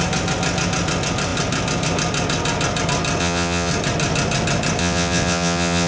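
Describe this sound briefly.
MÁV M62 diesel locomotive's two-stroke V12 engine running as it passes with ballast hopper wagons, together with the wagons' running gear on the track.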